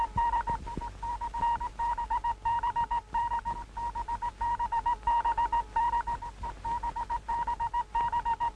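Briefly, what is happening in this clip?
Morse code sent on a wireless telegraph set.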